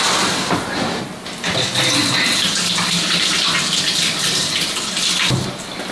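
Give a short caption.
Water running from a kitchen faucet into the sink, with hands rinsing under the stream.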